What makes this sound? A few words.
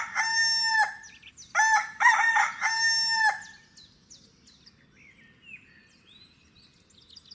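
rooster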